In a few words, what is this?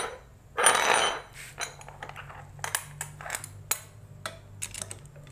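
hand tools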